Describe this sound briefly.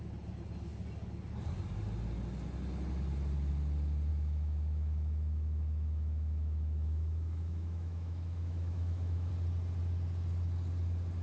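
Diesel engine of a passenger train pulling away from a station.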